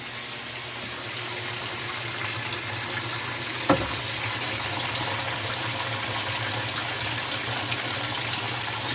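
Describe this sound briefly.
GE GTW330ASK4WW top-loading washer filling: water pouring from the fill spout into the tub as a steady rush that builds slightly, over a low hum.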